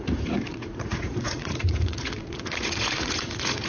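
Foil wrappers of small Pokémon trading-card booster packs crinkling as they are handled and shuffled together in the hands, the crinkling thickest about three seconds in.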